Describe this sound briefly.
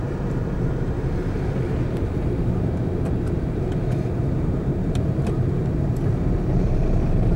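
Car driving at low speed, heard from inside the cabin: a steady low rumble of engine and tyres on the road.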